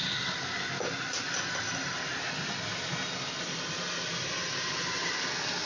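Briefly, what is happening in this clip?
Delany flushometer toilet flushing: water rushing through the valve into the bowl, starting suddenly a moment in and running steadily.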